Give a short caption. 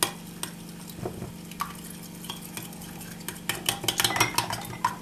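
Metal spoon stirring and beating eggs, oat flakes and milk in a glass bowl, clinking against the glass.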